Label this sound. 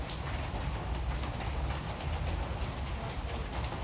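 rain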